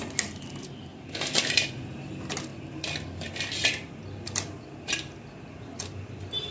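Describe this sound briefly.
Raw crab pieces being dropped into a clay pot of curry gravy, their hard shells clicking and knocking against the pot and each other.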